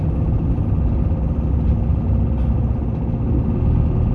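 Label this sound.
bus engine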